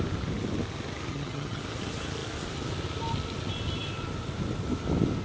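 Motorbike traffic on a rain-wet street: a steady low rumble of engines and tyres, with a faint steady high whine from about a second in.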